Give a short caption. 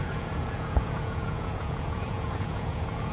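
Emergency-vehicle siren wailing, its pitch slowly rising and falling, over the steady low rumble of street traffic and an engine.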